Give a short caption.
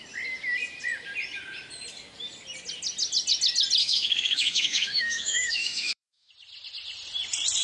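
A chorus of songbirds chirping and trilling.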